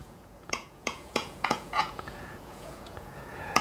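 Kitchen knife cutting through a soft cake in a baking dish: several faint, light clicks and taps of the blade against the dish, spread over the first two seconds, with one more near the end.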